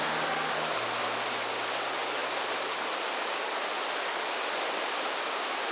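Steady rush of white water: a waterfall and river rapids pouring over rocks.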